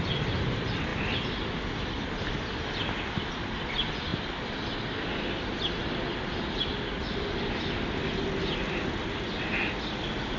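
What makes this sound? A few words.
street ambience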